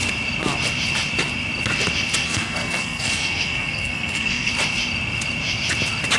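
Steady high-pitched chorus of crickets, with a few sharp knocks from play on the court, the loudest about one and a half seconds in.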